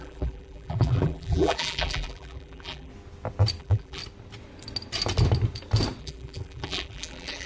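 Handling noise of a homemade scope-camera adapter, a rubber sleeve with a metal hose clamp, being fitted over a rifle scope's eyepiece: scattered clicks, taps and knocks, the loudest a sharp knock about five and a half seconds in.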